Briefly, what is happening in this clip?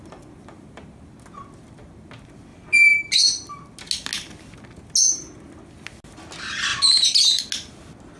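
Lovebird giving short, high-pitched chirps several times.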